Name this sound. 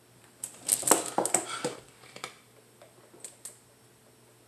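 plastic bottle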